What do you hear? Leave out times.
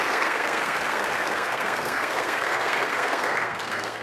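Conference audience applauding steadily.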